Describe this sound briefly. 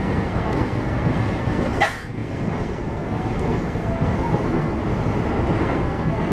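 E233-series electric commuter train running on the rails, heard from behind the driver's cab: a steady rumble of wheels on track, with irregular clacks as the wheels pass over rail joints.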